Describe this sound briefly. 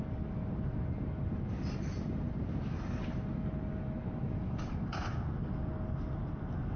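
Steady low machinery rumble with a faint steady whine, broken by a few sharp knocks and clanks.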